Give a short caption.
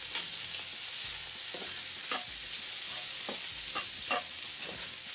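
Diced onions and salt pork sizzling in hot rendered fat in a pot.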